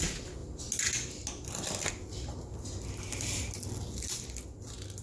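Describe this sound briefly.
Plastic wrap on a box being cut with a utility knife and torn off, with intermittent crinkling and scraping and a few sharp clicks. The wrapping is tight and hard to get open.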